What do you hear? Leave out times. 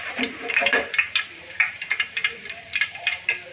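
Besan pakoras deep-frying in hot cooking oil, sizzling with dense, irregular crackles and pops, while a wire-mesh skimmer scrapes and lifts them out of the pan.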